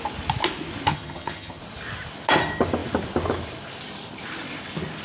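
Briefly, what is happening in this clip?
Metal clinking and knocking as the clutch housing of a Husqvarna brush cutter is fitted by hand onto the engine: several light clicks.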